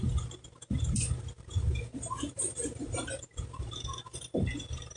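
Knife and hands working a raw whole chicken on a plastic cutting board, pulling the back away from the breast after the backbone is broken: soft, irregular knocks, clicks and scrapes with a few dull thumps.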